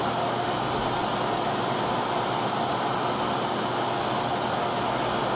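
yeedi vac max self-emptying station's suction motor running loud and steady, a rush of air with a thin whine on top, drawing the dirt out of the robot's dustbin into the station.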